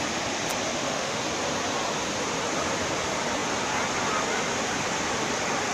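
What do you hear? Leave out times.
Steady, dense rush of Tinago Falls' water pouring down.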